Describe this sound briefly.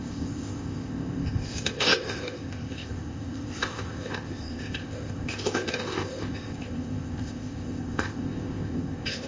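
A metal spoon stirring chunks of raw mutton and whole spices in an aluminium pot, scraping and clinking against the pot's sides again and again at an uneven pace, over a steady low hum.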